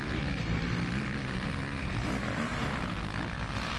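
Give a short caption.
Off-road motorcycle and quad engines revving on a dirt motocross track. The pitch rises and falls as the riders throttle on and off.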